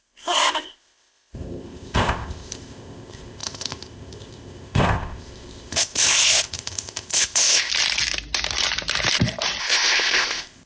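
A brief warbling tone, then a plastic capsule ball's printed wrapper being torn open along its perforated strip, crinkling and crackling densely through the second half. Several sharp clicks are heard as the plastic ball is handled and pulled apart.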